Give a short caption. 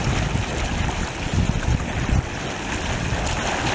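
Water rushing and churning in a river whirlpool, with wind buffeting the microphone in gusts.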